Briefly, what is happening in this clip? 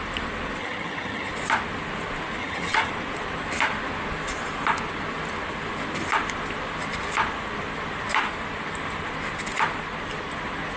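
Knife slicing a cucumber into thin rounds.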